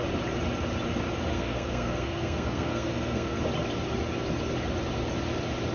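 Reef aquarium running: a steady rush of circulating water with a low, even pump hum underneath.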